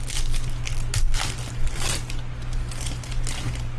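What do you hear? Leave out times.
Foil wrapper of a Bowman Draft jumbo pack of baseball cards being torn open and crinkled by hand.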